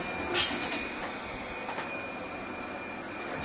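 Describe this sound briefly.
Rigid box wrapping machine running: a steady mechanical hum with a thin high whine, broken by two spells of loud clatter and hiss as it cycles.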